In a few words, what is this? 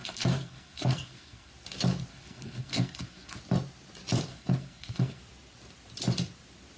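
screw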